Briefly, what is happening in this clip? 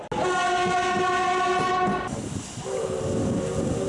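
A series of different train horns, several-note chime horns, sounded one clip after another in short toots and long held blasts, each a chord of several pitches.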